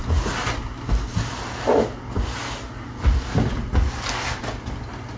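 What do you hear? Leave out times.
Kitchen handling sounds on a stovetop and counter.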